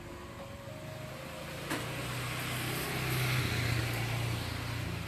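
A motor vehicle's engine running with a low hum that grows louder from about one and a half seconds in and is loudest a little past the middle, with a short knock as it starts to rise.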